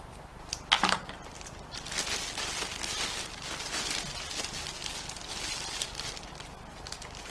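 Cellophane gift bag crinkling and rustling as its top is gathered and cinched with ribbon, after a single sharp click about half a second in.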